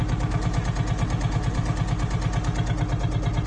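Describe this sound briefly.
Lanz Bulldog tractor's single-cylinder hot-bulb two-stroke engine idling with a steady, even chug of firing strokes.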